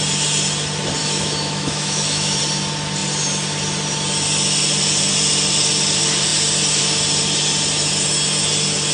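Hydraulic power unit of an ENERPAT two-ram can baler running steadily: a constant electric motor and pump hum over a fan-like hiss, which grows slightly louder about halfway through.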